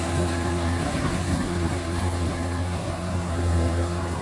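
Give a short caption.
Kubota DC-93 rice combine harvester running steadily while cutting rice, a constant low engine and machinery drone.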